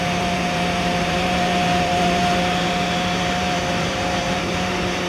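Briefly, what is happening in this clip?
Angle grinder with a cup wire brush running against a rusted steel knife blank, scrubbing off the rust.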